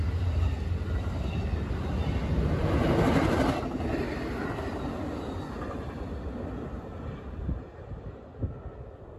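Amtrak Superliner bi-level passenger cars rolling past at speed, a steady rush of wheels on rail that fades as the train draws away near the end.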